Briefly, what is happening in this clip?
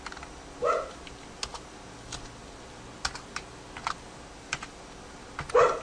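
Computer keyboard typing in quick, light keystrokes as a line of code is entered. Four short, loud pitched calls.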